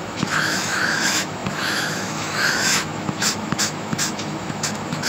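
Graphite pencil scratching on paper as a curve is drawn in short sweeping strokes. About halfway through it changes to quick, sharp little ticks as small marks are dashed in.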